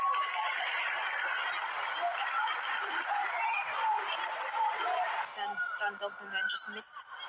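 Players shouting and calling out on the pitch during a goalmouth scramble, a dense, loud mix of voices in an empty stadium that cuts off about five seconds in.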